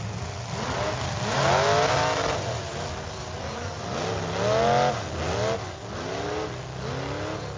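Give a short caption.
Economy V8 demolition derby cars with their engines revving hard, the pitch swinging up and down in repeated swells, several engines at once.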